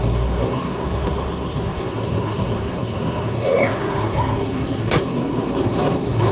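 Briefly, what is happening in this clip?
Pot of pork stew simmering with a steady hiss.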